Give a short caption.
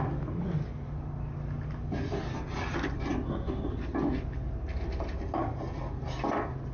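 Split wooden kindling sticks knocking and scraping against each other and against a small sheet-metal stove as they are stacked into it.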